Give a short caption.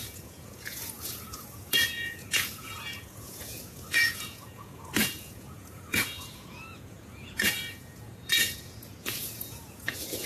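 Machete chopping brush and branches.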